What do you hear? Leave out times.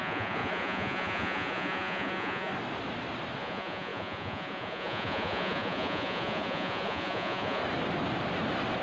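Ocean surf breaking and washing up a sandy beach: a steady rush that swells louder a few times as waves come in.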